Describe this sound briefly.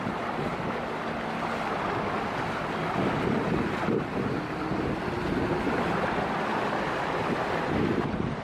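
Motorboat engines running with water rushing along the hulls and wind buffeting the microphone; a low engine drone wavers in pitch now and then.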